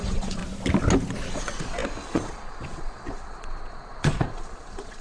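Someone walking out of a truck camper: two sharp knocks, about a second in and again near the end, with footsteps and handling rustle between them.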